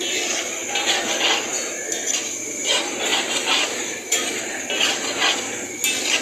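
Metal spatula scraping and clicking against a large flat iron tawa as it stirs and chops an egg-and-daal mixture, in repeated irregular strokes.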